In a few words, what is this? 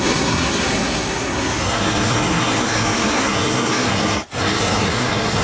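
waterfall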